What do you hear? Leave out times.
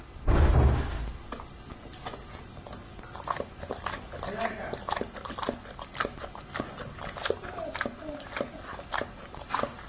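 Dog lapping water from a plastic bowl: a long run of small, quick wet clicks.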